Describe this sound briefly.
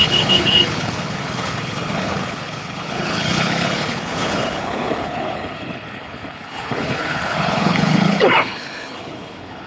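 Motorcycle riding through slow, dense city traffic.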